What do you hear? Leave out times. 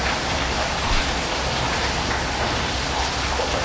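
Waterfall: a steady, even rush of falling water with no break or rhythm.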